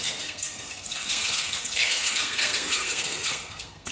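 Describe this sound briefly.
Feed pellets running along a belt conveyor and pouring into a packing machine's hopper.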